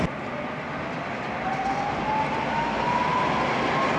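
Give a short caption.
Street traffic and tram noise.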